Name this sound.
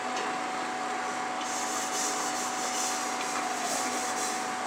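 background hum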